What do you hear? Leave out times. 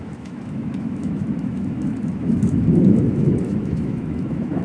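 Thunderstorm.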